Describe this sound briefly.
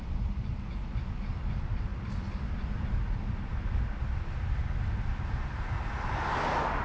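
Wind buffeting a handlebar-mounted action camera's microphone, with rolling road rumble from a bicycle coasting downhill at speed.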